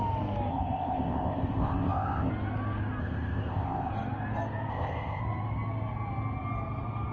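Several fire apparatus sirens wailing at once, overlapping as their pitches slowly rise and fall, over a steady low engine rumble.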